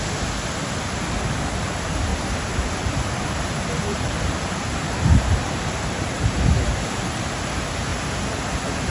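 Steady, even rush of a wide waterfall, many strands of water pouring over a cliff into a pool. A few brief low thumps of wind on the microphone come about halfway through.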